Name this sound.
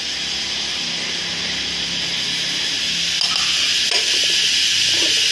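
dishes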